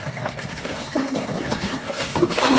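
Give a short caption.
Water poured from a steel mug into plastic washtubs, splashing loudly in several surges over a steady hiss of water.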